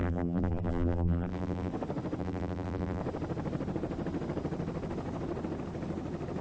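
Low rumbling noise that cuts off suddenly about a second in. It is followed by a steady, rapid chopping pulse from the rotors of the aircraft filming from the air, with a thin high whine over it.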